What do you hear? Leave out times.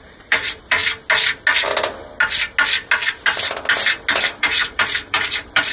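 A cat licking close to the microphone.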